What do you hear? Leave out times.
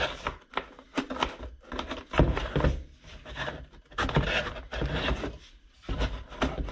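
A KTM 250 SX's plastic air filter box being wiggled and worked off the subframe by hand, with repeated irregular knocks and scraping of plastic against the frame.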